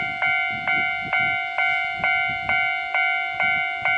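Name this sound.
crossing bell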